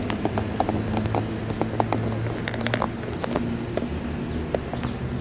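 Irregular small clicks and taps from hands handling and fitting together the parts of a ring light and phone stand, over a steady low hum.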